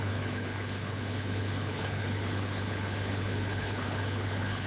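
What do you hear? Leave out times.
Duran Omega Intro 110 folder-gluer running, its belts carrying carton blanks through.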